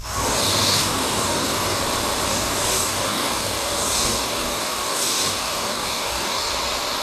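Can of compressed gas duster spraying in one long steady hiss, with about four brief surges, as it freeze-chills a LiFePO4 battery's BMS temperature sensor.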